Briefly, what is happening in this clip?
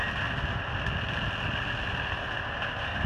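Valtra N111 tractor running steadily, driving a Spearhead reach-arm flail hedge cutter as it trims a hedge, with a constant whine from the spinning cutter. Wind buffets the microphone in uneven low gusts.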